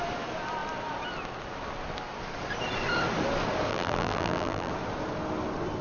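A steady rushing noise of sea and wind that swells slightly in the middle, with a few brief faint chirps over it.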